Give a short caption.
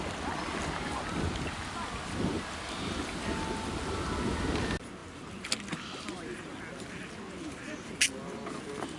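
Indistinct voices of people close by, mixed with wind buffeting the microphone.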